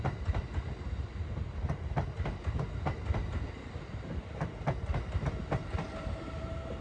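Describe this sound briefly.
JR East E001 'Train Suite Shiki-shima' cruise train rolling past as it pulls away from a station, its wheels clacking over the rail joints over a low rumble.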